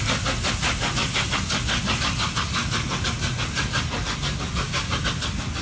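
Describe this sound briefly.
Steam locomotive hauling a train at speed, with a loud, steady hiss of steam.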